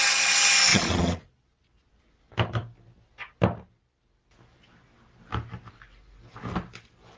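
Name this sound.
cordless drill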